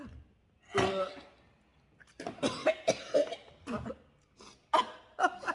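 A woman coughing and gagging in short fits: one about half a second in, then a run of several in quick succession and more near the end. It is the gag reflex from swallowing banana chased with Sprite, close to throwing up.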